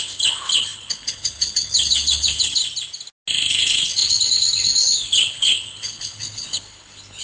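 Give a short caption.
Birdsong, rapid high chirps and trills, as a looped recording.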